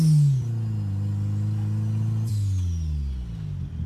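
Turbocharged VW Voyage engine heard from inside the cabin as the driver lifts off the throttle. The engine note drops with a falling hiss at the start, holds steady, then drops again with a second, fainter hiss about two and a half seconds in as the car slows.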